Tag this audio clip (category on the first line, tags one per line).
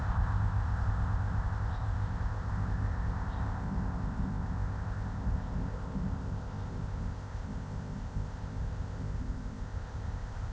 Soundscapes > Nature
meadow
raspberry-pi
alice-holt-forest
soundscape
natural-soundscape
field-recording
nature
phenological-recording